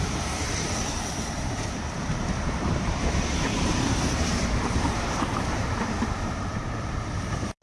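Wind rumbling on the microphone over road and traffic noise, as heard while travelling in the open along a city road. Near the end it cuts out abruptly for a moment and comes back quieter.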